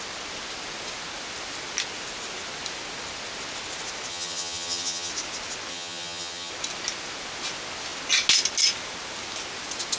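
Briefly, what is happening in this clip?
Knife cutting a melon into cubes over a plate: soft cutting crackles and scattered sharp clicks of the blade against the plate and tray, over a steady hiss.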